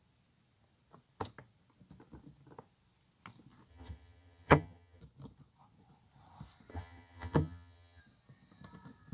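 Pliers and plastic interior trim parts of a car clicking and knocking as they are handled. There are many small ticks and two louder sharp knocks, about four and a half and seven and a half seconds in, and a few faint squeaks near the end.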